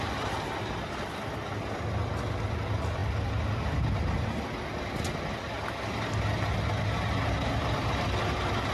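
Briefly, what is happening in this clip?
Scania P360 tipper's five-cylinder diesel engine idling steadily, with three thumps.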